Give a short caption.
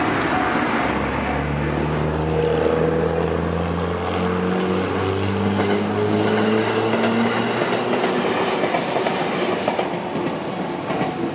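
A Gotemba Line electric train passing over a level crossing.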